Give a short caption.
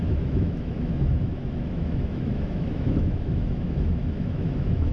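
Steady low rumble of taxiing heard inside a Boeing 737's flight deck after landing.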